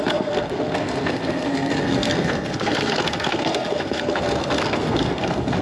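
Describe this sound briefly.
Kaabo Wolf King GT dual-motor electric scooter ridden over rough ground: a steady rush of wind and tyre noise, with constant small knocks and rattles from the bumps, and a faint steady whine.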